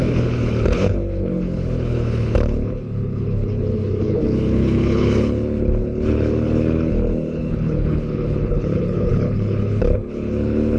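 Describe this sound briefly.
Porsche sports car engine and exhaust under hard acceleration. The pitch climbs through each gear and drops sharply at each quick upshift, over and over, with short lifts off the throttle in between.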